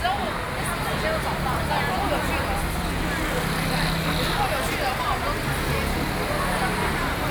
Zhongzheng Rd., Tamsui District - At the intersection
Many tourists, The distance protests, Traffic Sound
Please turn up the volume a little. Binaural recordings, Sony PCM D100+ Soundman OKM II
New Taipei City, Taiwan, 5 April 2014